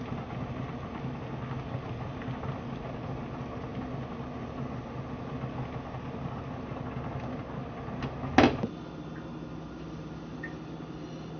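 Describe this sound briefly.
Thin sheet of beaten egg cooking in a nonstick frying pan on an electric hob, over a steady low hum.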